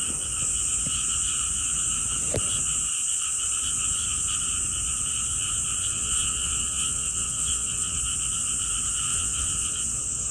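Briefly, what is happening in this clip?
Steady outdoor chorus of insects and frogs: a continuous high-pitched buzz with lower pulsing trills underneath.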